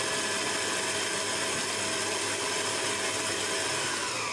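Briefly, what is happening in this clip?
Electric stand mixer running steadily as it beats cake batter in a stainless steel bowl.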